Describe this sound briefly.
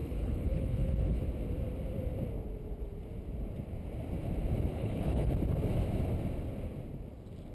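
Wind rushing over the microphone of a paraglider pilot in flight: a low, steady rumble that swells and eases.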